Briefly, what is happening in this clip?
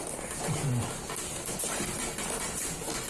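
Rolled newspaper tubes crackling and clicking as they are bent and woven by hand through the stakes of a paper-wicker tray border.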